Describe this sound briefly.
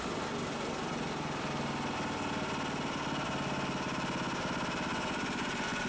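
Lifan KP460 single-cylinder four-stroke engine fitted with a PZ30 carburettor, running under a revs test.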